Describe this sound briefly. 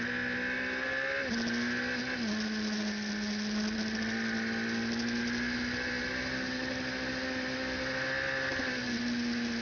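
Superbike racing motorcycle engine at speed on track.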